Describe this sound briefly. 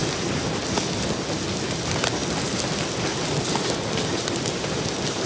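Steam-hauled passenger train under way behind Reading 4-8-4 No. 2102: a steady, dense rumble and roar with no distinct exhaust beats.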